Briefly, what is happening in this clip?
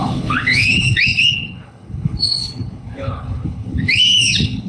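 Baby macaque giving high-pitched cries.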